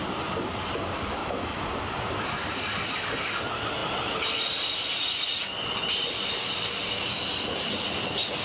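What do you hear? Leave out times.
South Western Railway electric multiple unit running past on a curve.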